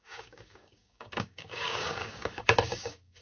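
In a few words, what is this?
paper trimmer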